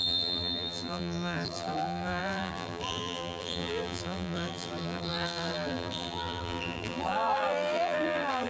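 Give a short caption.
Basketball being dribbled on a hardwood gym court during play, with players and spectators calling out in the hall.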